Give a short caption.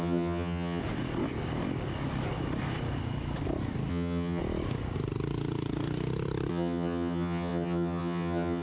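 Yamaha YZ450F four-stroke single-cylinder dirt bike engine running hard, its revs rising and falling continuously with throttle and gear changes, heard close up from a helmet-mounted camera.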